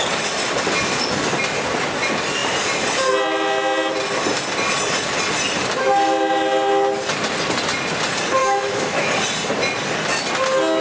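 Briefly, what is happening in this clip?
A passenger train rolling along its rails, with a steady clatter and rumble of wheels.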